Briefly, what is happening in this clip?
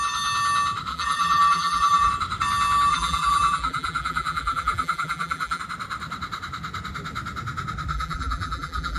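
Small garden-gauge model locomotive and coach running along the track, with a steady high whine throughout.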